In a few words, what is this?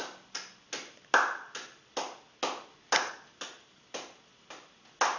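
hand claps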